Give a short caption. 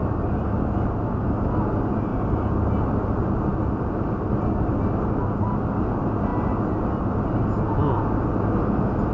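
Steady, muffled road and engine noise inside a Toyota Tacoma pickup's cabin while it cruises at highway speed.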